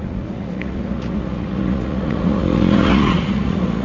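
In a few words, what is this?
traffic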